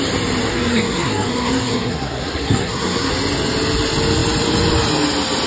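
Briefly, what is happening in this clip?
LiuGong 856H wheel loader's diesel engine working under load, its revs rising and falling as the machine drives and lifts a bucket of coal.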